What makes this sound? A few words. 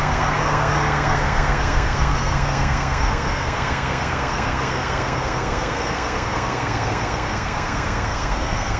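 siren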